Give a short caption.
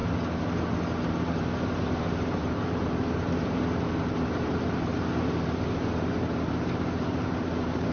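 Grape harvester running steadily at work, a constant engine drone that does not change.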